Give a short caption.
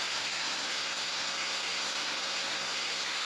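Einhell TC-RH 800 4F rotary hammer in hammer-drill mode, running steadily at full speed as a 10 mm bit drills into a concrete floor, going in easily without strain.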